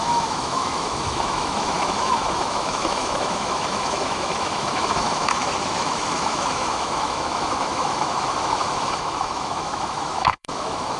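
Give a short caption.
Steady rushing of a stream's flowing water.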